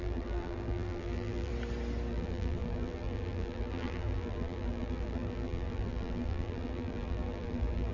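Steady low mechanical hum with a few constant tones, the drone of a running machine. A couple of faint clicks come through about one and a half and three and a half seconds in.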